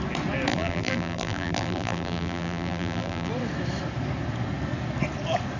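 Open-field ambience with faint, distant voices of cricket players. In the first two seconds there is a run of six sharp, evenly spaced clicks, about three a second.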